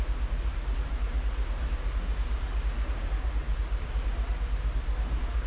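Wind buffeting the camera microphone as a fluttering low rumble, over a steady rush from the cruise ship's wake churning behind the stern.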